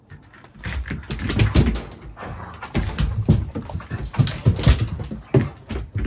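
Two Akita dogs play-fighting, with dog vocalisations and paws scuffling and knocking on the floor in irregular bursts.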